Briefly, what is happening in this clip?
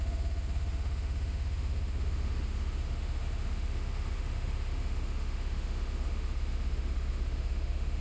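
Sand washing plant machinery running: vibrating dewatering screens, driven by vibration motors, shaking wet sand across their decks, heard as a steady deep rumble.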